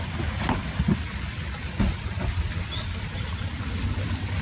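Steady rushing of a backyard pond waterfall, with one sharp click just under a second in, two fainter knocks after it, and a short high chirp about three seconds in.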